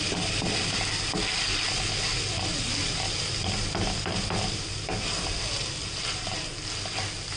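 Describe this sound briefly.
Wooden spatula stirring and scraping cabbage and capsicum in a nonstick wok, the vegetables sizzling in the oil, with sharp taps of the spatula against the pan several times. The sizzle slowly dies down.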